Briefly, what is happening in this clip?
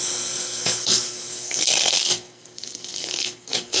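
A tarot deck being shuffled by hand in irregular bursts: papery swishes of cards sliding over one another, with short sharp card snaps in between.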